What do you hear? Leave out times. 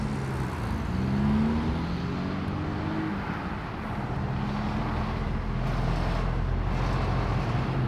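Road traffic: lorries and cars passing close by, their engines running and pulling away.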